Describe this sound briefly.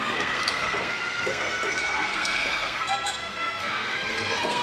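Soft tennis rally: the rubber ball is struck by rackets and bounces on the wooden gym floor in a string of sharp knocks, mixed with short shouts from the players.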